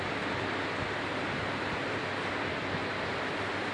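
Steady, even background hiss of room noise.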